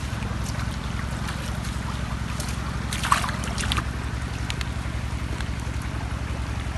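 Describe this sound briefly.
Shallow jungle stream trickling under a steady low hum.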